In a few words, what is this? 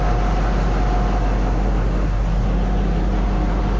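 diesel engine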